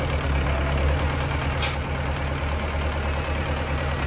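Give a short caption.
Diesel engine of a homemade three-wheeled công nông dump truck running steadily at idle, with a low, even drone.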